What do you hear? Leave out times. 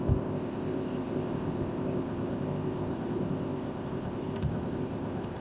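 Steady mechanical hum from a running machine, unchanging throughout.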